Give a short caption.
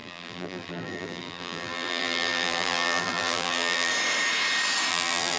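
Airbus A320-214's CFM56 turbofans on short final.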